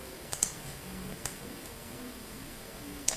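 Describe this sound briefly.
Computer mouse clicking: about eight short, separate clicks at irregular intervals over faint room tone.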